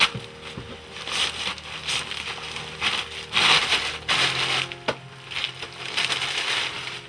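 Plastic sack rustling and crinkling as it is handled, in irregular crackly bursts.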